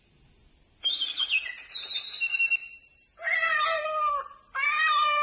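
Recorded animal sounds played by a talking reading pen from a toy's small speaker: a run of high bird-like chirps, then two cat meows, each about a second long.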